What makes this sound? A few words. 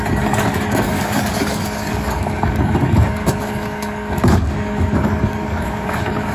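garbage truck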